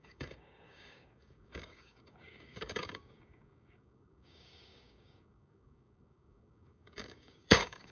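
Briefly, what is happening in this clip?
Plastic DVD cases being handled: scattered clicks, taps and scrapes.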